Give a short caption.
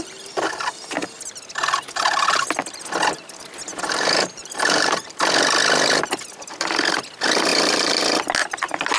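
Pull saw cutting a notch through a laminated softwood boat frame, rasping in a steady rhythm of strokes.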